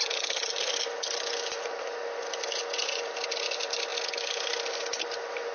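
Hand tin snips cutting through thin duct sheet metal: a dense, irregular run of crisp snipping crackles as the blades work along the sheet, with the thin sheet flexing and rattling.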